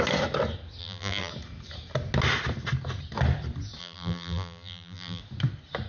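A lithium battery pack being handled and fitted into its blue plastic box: rustling and scraping at first, then scattered knocks and clicks of the plastic box and lid, the two loudest about two and a half and three and a half seconds in.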